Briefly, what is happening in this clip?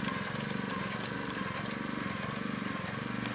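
Airlessco Sure Stripe 3650 airless line striper running: its small gasoline engine and paint pump run steadily with a rapid rhythmic pulsing. A high hiss comes and goes as it stripes, and the sound cuts out abruptly for an instant a few times.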